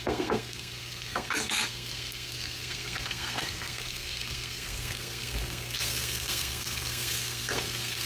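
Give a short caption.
Sliced sausage, sun-dried tomatoes and garlic sizzling in a nonstick frying pan.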